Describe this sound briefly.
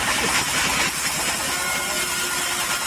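Homemade band sawmill running, its blade sawing through johar (kayu hitam) timber over the steady drone of the machine's drive.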